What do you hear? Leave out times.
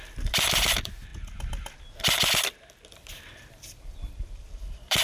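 Krytac SPR Mk2 airsoft electric rifle firing four short bursts of rapid shots.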